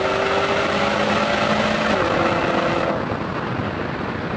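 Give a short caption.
BMW E70 X5M's twin-turbo V8 through a Megan Racing Supremo exhaust, accelerating hard from a standstill.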